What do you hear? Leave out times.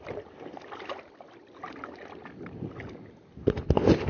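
Irregular wet splashing and handling sounds around a landed brown trout held in the hands at the river's edge.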